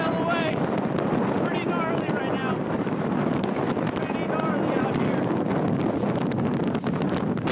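Strong storm wind blowing over an open boat on whitecapped water, buffeting the microphone in a loud, steady rush.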